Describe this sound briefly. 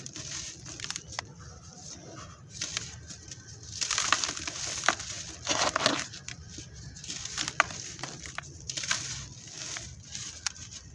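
Dry, crumbly sand crushed and poured by hand into a plastic tub: repeated hissing trickles of falling grains, with many small crunches and clicks as caked clumps break apart.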